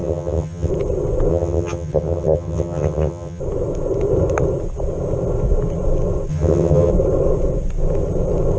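Underwater sound picked up by a camera in a waterproof housing: a steady, muffled rumble of water moving around the camera, with scattered faint clicks.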